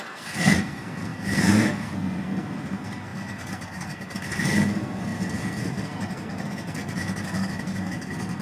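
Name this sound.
car engine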